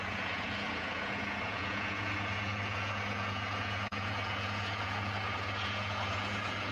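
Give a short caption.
Diesel engines of site machinery running steadily, a constant low drone.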